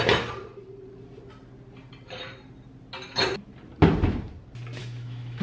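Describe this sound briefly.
Cats eating kibble from their bowls, faint scattered crunching ticks.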